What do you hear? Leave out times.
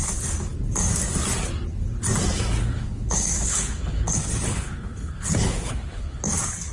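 Dry semolina, sugar and baking soda being mixed by hand in a stainless steel bowl.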